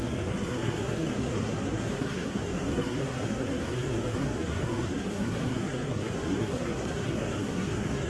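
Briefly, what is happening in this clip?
Loud, steady rush of churning river water with wind buffeting the microphone.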